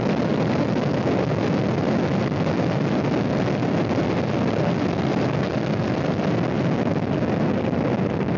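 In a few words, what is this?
wind tunnel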